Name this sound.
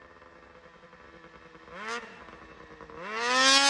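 snowmobile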